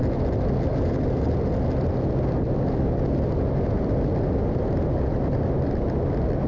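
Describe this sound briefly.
Motorcycle engine running steadily at cruising speed, its low engine note holding an even pitch under a dense rush of wind noise.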